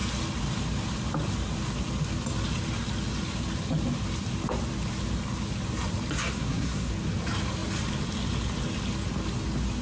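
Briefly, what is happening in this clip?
Oil and seasonings sizzling steadily in a pan on the stove, with several sharp clicks of a utensil against the pan as the mixture is stirred.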